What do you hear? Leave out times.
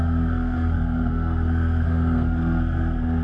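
Cessna 172's piston engine and propeller at takeoff power, a loud, steady drone that holds one pitch through the takeoff roll and climb-out, heard from outside the cabin with airflow noise.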